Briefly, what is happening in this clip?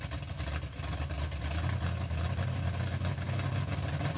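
A 1966 Chevy C10 pickup's 468 big-block V8 at full throttle on a launch.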